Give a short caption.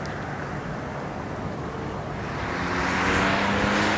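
A car engine revving up.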